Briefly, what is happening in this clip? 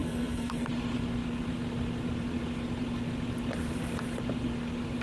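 A steady low mechanical hum, as from a motor or fan, with a few brief sharp clicks scattered through it.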